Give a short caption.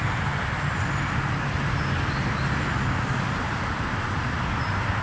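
Steady rushing outdoor noise over a low rumble, with a few faint high bird chirps.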